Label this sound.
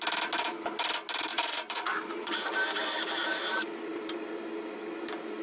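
cordless drill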